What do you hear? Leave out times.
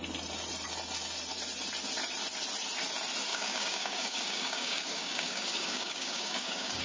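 Onion paste sizzling in hot oil in a kadai as it is spooned out of a cup, with a few light spoon clicks on the cup.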